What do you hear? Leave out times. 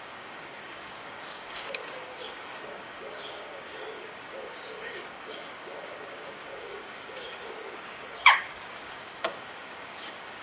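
A pigeon cooing in a slow, low rhythmic phrase of about eight notes, repeated more faintly later, with faint high chirps of small birds throughout.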